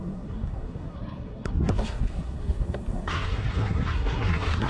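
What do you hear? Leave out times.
Wind buffeting the microphone over choppy sea, with small waves lapping and slapping against a kayak hull in an uneven, continuous rush.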